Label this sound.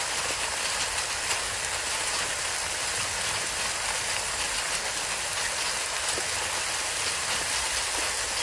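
rain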